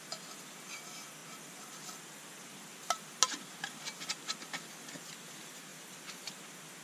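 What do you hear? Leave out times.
Small camp cooking gear being handled.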